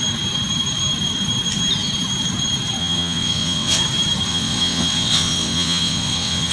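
A steady high-pitched whine holds one unchanging pitch throughout, over a low, even outdoor background hiss, with a few faint clicks.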